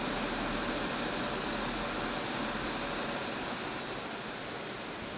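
Steady rushing noise of a MiG-29UB fighter jet in flight, airflow and engines blended into an even roar, which eases slightly about four seconds in.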